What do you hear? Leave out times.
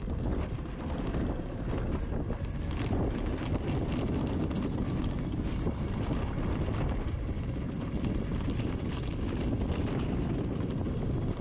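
Wind buffeting the microphone: a steady, loud low rumble without any engine note.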